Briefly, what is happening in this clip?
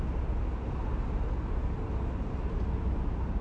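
Open-top double-decker tour bus running: steady engine and road noise with a heavy low rumble and a faint steady whine.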